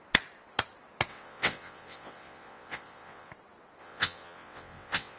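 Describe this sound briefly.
Hatchet splitting a small firewood round into kindling on a wooden chopping block: a long series of sharp, uneven chops and taps.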